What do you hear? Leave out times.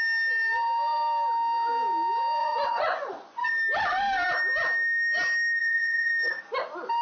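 A dog howling along to held, very steady high notes.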